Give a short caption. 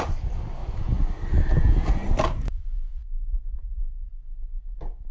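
Skateboard wheels rolling on concrete, with sharp clacks of the board.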